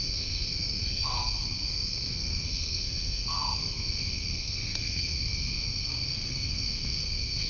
Midnight forest-field setting. Deer hisses at meas I am nearby. Crickets, katydids chant. A pine barrens tree frog can be faintly heard honking in the distance (headphones for that). Something is crunching near my placed recorder. I believe this may be a turtle.
Millville, NJ, USA